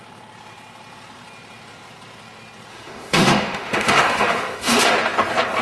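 A low steady background hum, then just over three seconds in a sudden loud clatter of knocks and rattles lasting about two seconds, from fire engine equipment and compartments being handled during a morning equipment check.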